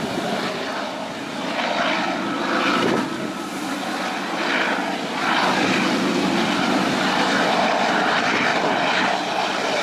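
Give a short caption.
Two GE ES44AC diesel-electric locomotives running under power as a freight train approaches, their engine drone growing steadily louder.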